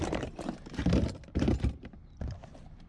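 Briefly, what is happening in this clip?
Hard plastic tackle boxes and bagged gear clattering and rustling as they are shifted around inside a boat's deck storage locker, in a string of irregular knocks.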